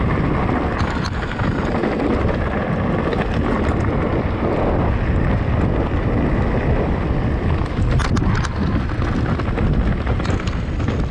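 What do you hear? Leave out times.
Wind buffeting the microphone while an e-mountain bike rolls over a rough stony track: a continuous rumble and rush of noise, broken by occasional sharp knocks and rattles from stones and the bike.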